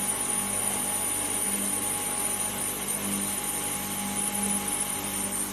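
Steady machinery noise from a vacuum-process moulding line. A low hum swells and fades roughly once a second, and a few high steady tones run beneath it.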